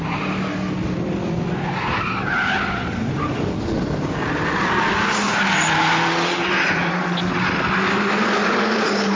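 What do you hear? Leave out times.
Mitsubishi Lancer Evo V rally car's turbocharged four-cylinder engine driven hard, revving up and dropping back again and again through gear changes, with tyres squealing and skidding in the corners.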